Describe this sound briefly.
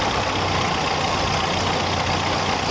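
The de Havilland DH51's 120 hp Airdisco air-cooled V8 engine idling steadily just after starting, with the propeller turning.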